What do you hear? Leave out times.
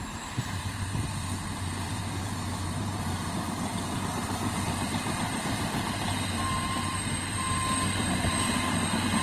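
Heavy diesel engines of a Caterpillar D6N bulldozer and a haul truck running at work.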